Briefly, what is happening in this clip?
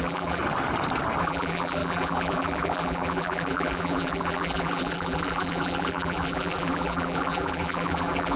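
Pots of green beans and potatoes boiling on a stove.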